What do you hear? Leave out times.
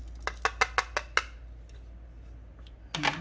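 Small resin diamond-painting drills poured from one plastic tray into another.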